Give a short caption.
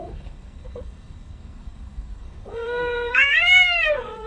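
Kitten meowing.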